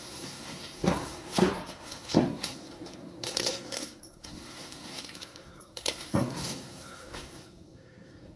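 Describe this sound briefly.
Sugar batashe being taken from a crinkling plastic bag and set down on a plate of puffed rice.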